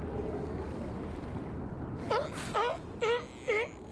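California sea lions barking: a quick run of four barks, about two a second, starting a little past halfway, over a steady rush of wind and water.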